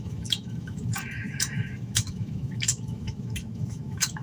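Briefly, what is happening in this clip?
A person chewing a mouthful of Skittles Littles, tiny chewy fruit candies, with many small irregular mouth clicks over a steady low hum.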